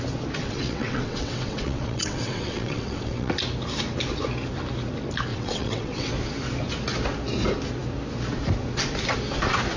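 A person biting into and chewing juicy chunks of fruit, with scattered crisp crunching and smacking clicks over a low steady hum. The sound cuts off just before the end.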